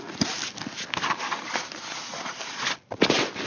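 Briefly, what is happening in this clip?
Backpack being handled as foley.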